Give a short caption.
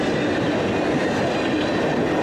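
A CSX coal train's open-top hopper cars rolling past close by. Their steel wheels make a loud, steady running noise on the rails.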